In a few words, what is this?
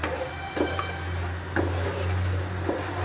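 spatula stirring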